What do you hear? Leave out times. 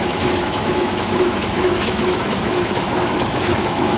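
Heidelberg Speedmaster SM 74 sheetfed offset press (five printing units with perfecting and a coating unit) running steadily: a continuous mechanical hum and a high whine, with sharp clicks repeating over and over.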